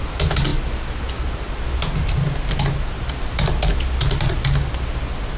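Computer keyboard keys typed in short, irregular bursts of clicks, faint.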